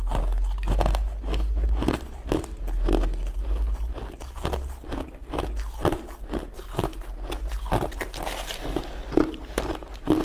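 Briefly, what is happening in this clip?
Crushed and shaved ice being chewed: a dense, continuous run of sharp crunches and crackles as mouthfuls of hard frozen ice are bitten and ground.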